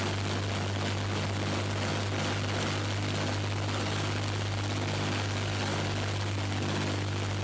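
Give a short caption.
Two Rolls-Royce Merlin V12 aero engines running together on test stands, the nearer one turning its propeller: a loud, steady drone.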